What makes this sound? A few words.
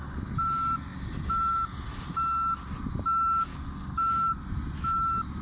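backup alarm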